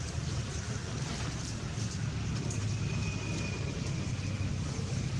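Steady low rumble with an even hiss over it, like wind or far-off traffic, and a faint thin high tone for about a second midway.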